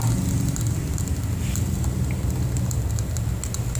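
Beaten egg cooking on banana leaves in a hot wok without oil, giving scattered light crackles and ticks over a steady low hum.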